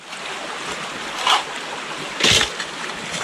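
Shallow creek water running steadily, with two brief louder splashes about one and two seconds in, the second the loudest.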